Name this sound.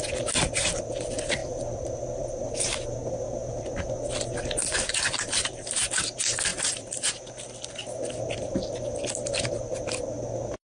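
slime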